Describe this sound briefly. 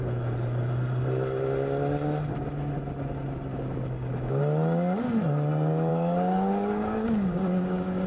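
Yamaha YZF-R6 (RJ11) inline-four engine with an SC-Project exhaust, heard from the rider's seat.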